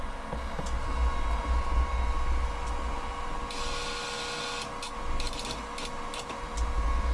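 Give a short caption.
Electric drive motors of a power wheelchair whining steadily over a low rumble as the chair moves.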